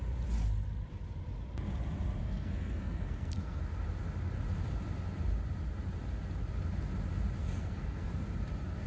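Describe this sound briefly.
Road noise heard inside a moving car: a steady low rumble of engine, tyres and wind.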